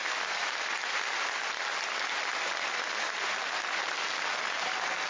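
Hall audience applauding steadily: a dense, even patter of many hands clapping after a speech ends.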